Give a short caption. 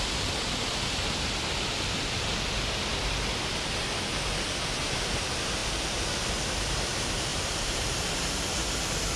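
A waterfall with little water in it gives a steady rush of falling water.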